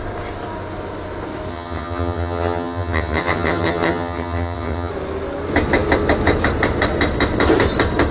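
An excavator-mounted hydraulic breaker hammering reinforced concrete, several blows a second, over the excavator's low engine hum. A short run of blows comes about three seconds in, then a pause, then steady continuous hammering from about six seconds in.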